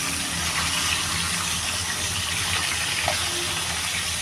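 Chicken pieces sizzling steadily as they shallow-fry in hot oil in a pan.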